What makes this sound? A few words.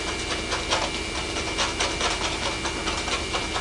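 paint strokes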